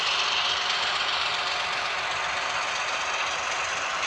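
New HO-scale Athearn Genesis MP15AC model diesel switcher running toward the camera along the track, being run in. Its steady mechanical running noise carries throughout.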